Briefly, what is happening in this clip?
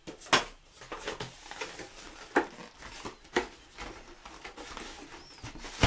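Tarot cards being handled and packed away: scattered papery rustles and soft clicks of the card stock.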